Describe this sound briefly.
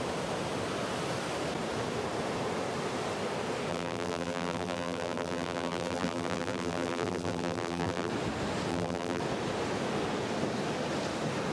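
Heavy storm-surge waves breaking and churning against a sea wall, a steady loud rush of surf. Strong wind buffets the microphone.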